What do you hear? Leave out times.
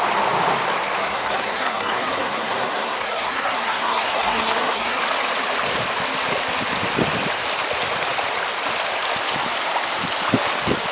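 Shallow torrent running fast over stones and gravel: a steady rush of flowing water, with a few brief knocks late on.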